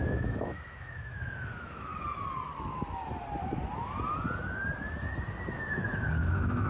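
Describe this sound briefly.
Siren on a 2010 Pierce Arrow XT fire engine sounding a wail.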